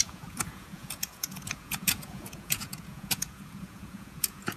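Metal parts of a disassembled electromagnetic all-wheel-drive coupling clicking and clinking against each other as they are handled, in a quick, irregular string of small sharp clicks.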